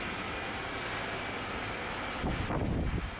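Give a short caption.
Steady machinery noise from a running paper-processing line in a melamine board factory, with several steady whining tones over it. A couple of low thumps come through.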